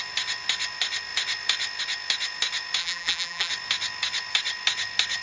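Slotting head on a Bridgeport milling machine running, its ram stroking the cutting tool up and down over a workpiece in the vise during a trial keyway cut. Fast, regular clicking, several a second, over a steady high whine.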